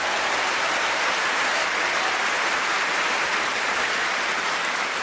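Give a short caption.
Audience applauding after a live orchestral performance.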